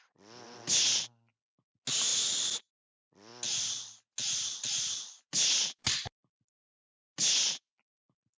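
A person imitating lightsaber swings and clashes with their mouth: about seven short hissing bursts separated by silences, some opening with a brief falling voiced whoosh, with a sharp click about five and a half seconds in.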